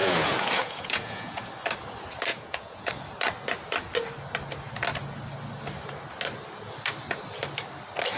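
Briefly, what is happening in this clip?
Cordless electric string trimmer's motor whining as it spins up and slows down in three short spurts.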